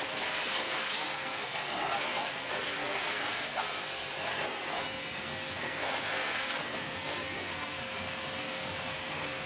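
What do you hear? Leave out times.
Hiroma pressure washer running, its high-pressure water jet spraying against a car's side panels and the wet concrete floor.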